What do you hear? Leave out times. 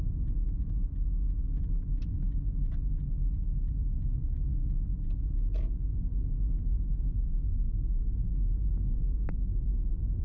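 Steady low rumble of a car driving along the road, heard from inside the cabin: engine and tyre noise, with a couple of faint clicks.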